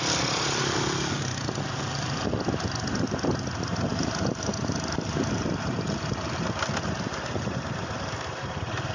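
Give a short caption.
Small motorcycle engine running steadily while riding along at an even speed, with a constant rush of air and road noise.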